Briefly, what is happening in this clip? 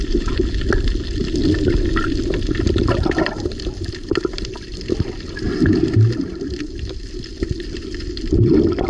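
Muffled water sloshing and gurgling, with scattered small clicks and knocks.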